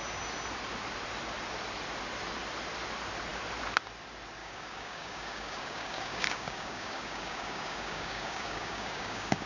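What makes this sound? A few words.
outdoor ambience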